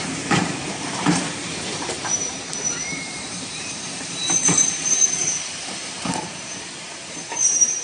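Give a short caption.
Steam-hauled passenger coaches rolling past on jointed track.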